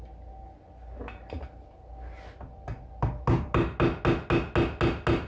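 Hammer striking a screwdriver held against the edge of an old rear main seal in an LS engine's rear cover, to bend the seal over and break it loose. A few light taps, then from about three seconds in a steady run of sharp metal strikes, about four a second.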